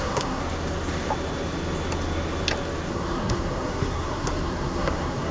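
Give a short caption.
Scattered small clicks and taps from multimeter probe leads being handled and pressed against car amplifier terminals, over a steady low hum.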